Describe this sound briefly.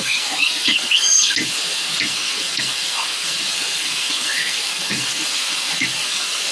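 Knife cutting raw pork on a wooden chopping board: soft, irregular taps against a steady high hiss with scattered high chirps.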